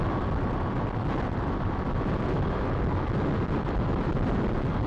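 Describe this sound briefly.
Wind noise on the microphone of a camera mounted on a moving 2010 Triumph Bonneville T100, over the bike's 865 cc air-cooled parallel-twin engine running at cruising speed. A loud, steady rumble with no change through the ride.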